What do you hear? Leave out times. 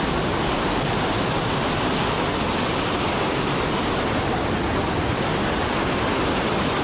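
Steady rush of white water from the Düden River cascading over rocks.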